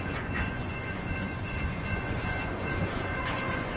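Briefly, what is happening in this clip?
Double-stack intermodal freight train rolling through a level crossing: a steady rumble of wheels on rail with scattered clicks from the rail joints. Crossing bells ring steadily over it.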